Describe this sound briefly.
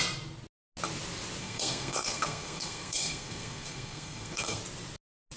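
Metal spatula stirring curry leaves as they dry-roast in a kadai, with sharp clinks and scrapes against the pan.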